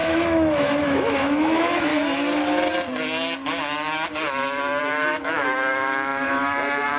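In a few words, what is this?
ATV engine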